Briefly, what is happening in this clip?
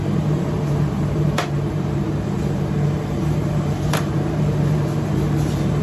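Steady low mechanical hum of a commercial kitchen.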